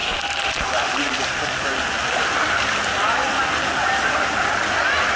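Water of a lazy river sloshing and lapping around a camera held at the surface, a steady wash of noise, with faint voices of other swimmers in the background.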